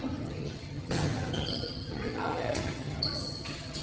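Badminton players' court shoes squeaking on the indoor court floor, short high squeals twice, with a heavy thud about a second in and a sharp click a little after three seconds. Voices chatter faintly underneath.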